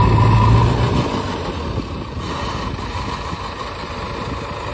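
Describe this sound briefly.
JCB 3DX backhoe loader's diesel engine running steadily, rising and falling in level as the machine works, with a high whine coming and going.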